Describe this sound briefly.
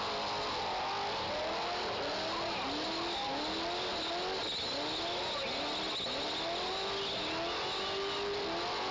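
Stroker small-block V8 of a Valiant VG hardtop held at high revs through a burnout.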